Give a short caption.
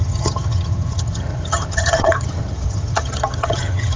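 Split oak firewood knocking and clattering lightly as pieces are laid crosswise onto a log stack: a scatter of soft wooden clicks.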